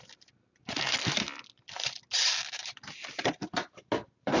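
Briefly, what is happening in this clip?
Plastic shrink-wrap and foil trading-card pack wrappers crinkling and tearing as a box is opened and its packs are pulled out and torn open, in irregular bursts with a few sharp crackles.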